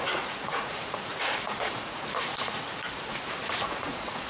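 Soft vinyl figure parts being handled and pressed together: scattered light rubbing and scuffing, with a couple of sharper clicks.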